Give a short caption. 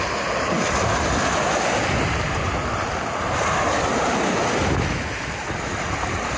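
Ocean surf.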